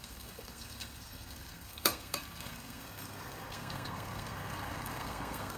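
Battered mushrooms sizzling steadily as they fry in oil in a wok, the sizzle growing a little louder from about two and a half seconds in, with one sharp clack about one and a half seconds in.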